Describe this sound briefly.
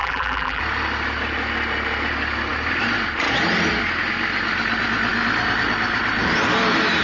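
BMW M51 2.5-litre six-cylinder turbo-diesel engine running on its own. It idles steadily.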